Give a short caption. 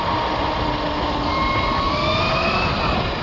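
Electric dirt bike under way, driven by a FarDriver sine-wave controller.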